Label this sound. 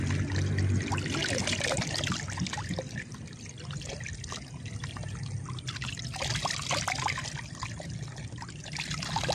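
pouring water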